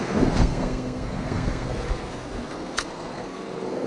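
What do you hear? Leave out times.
Sea waves washing on the shore with wind on the microphone.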